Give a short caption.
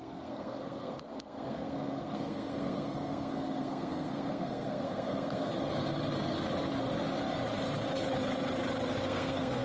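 Fire engine's diesel engine driving past close by, its note stepping up and down as it changes gear.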